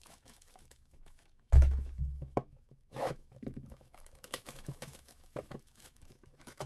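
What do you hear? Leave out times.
Trading-card boxes and their packaging being opened by hand: tearing and crinkling of wrappers and cardboard with many small clicks and rustles. Three dull thumps.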